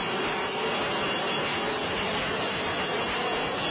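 HAL Cheetah helicopter hovering close overhead: loud, steady turbine whine and rotor noise, with the rotor downwash rushing over the microphone.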